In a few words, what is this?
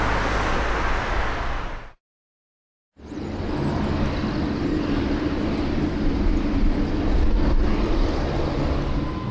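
train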